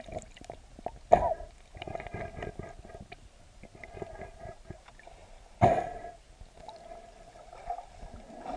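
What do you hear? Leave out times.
Muffled underwater sound from a submerged camera: water gurgling and moving against it, with a few sharp knocks.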